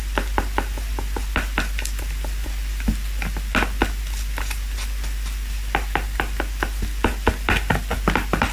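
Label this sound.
chopsticks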